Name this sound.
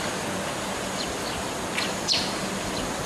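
bird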